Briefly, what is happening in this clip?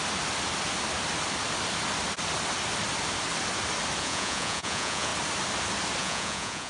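Rushing mountain creek water, a steady hiss with no clear rhythm.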